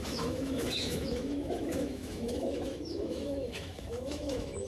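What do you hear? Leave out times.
Domestic pigeons cooing continuously, many birds overlapping.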